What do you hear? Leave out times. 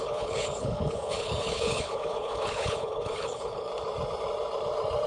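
Steady whine of the small electric motors in Huina radio-controlled toy construction vehicles, over scraping and crunching as the toy bulldozer's tracks work in sand against a log.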